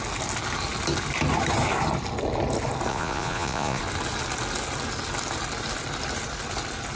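Metal slotted spoon stirring rice and beef in a nonstick pan, with two sharp knocks of the spoon against the pan about a second in, over a steady hiss.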